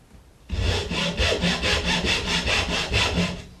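Hand backsaw cutting into a wooden board: a quick, even run of saw strokes that starts under a second in and stops just before the end.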